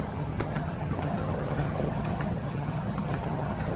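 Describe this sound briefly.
A 12-inch gauge miniature railway train running along its track, heard from an open passenger carriage: a steady low rumble of wheels on rails with frequent light clicks.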